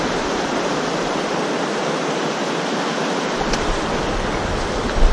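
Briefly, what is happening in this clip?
Steady rushing noise of running water, like a creek or small waterfall.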